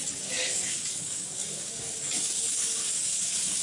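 Hot oil sizzling on a tawa where stuffed bitter gourds are shallow-frying, with a couple of clicks of a metal spatula near the start; the sizzle grows louder a little past halfway.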